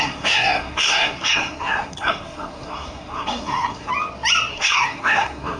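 Young puppies whining in a run of short, high-pitched cries, each rising then falling, two or three a second; the cries thin out midway and pick up again about four seconds in. They cry while being hand-fed from a spoon.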